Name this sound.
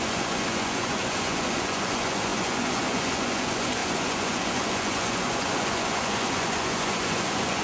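waterfall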